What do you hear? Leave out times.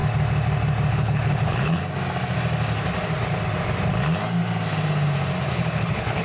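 2005 Dodge Ram 2500's 5.9-liter Cummins inline-six turbodiesel idling through its exhaust and muffler bypass, a steady, rapidly pulsing note.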